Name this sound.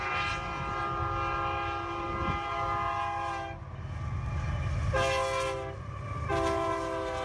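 train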